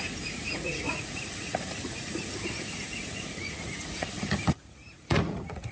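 Small birds chirping over steady background noise. Near the end the sound drops out, then a cleaver chops hard once on a wooden chopping board, followed by a lighter knock.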